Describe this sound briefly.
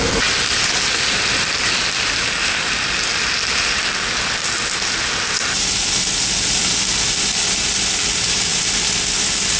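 Sliced beef and vegetables sizzling on the griddle plate of an electric multi-grill, a steady frying hiss.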